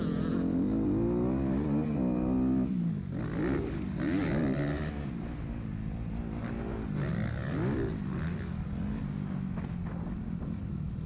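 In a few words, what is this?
dirt bike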